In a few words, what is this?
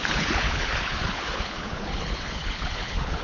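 waves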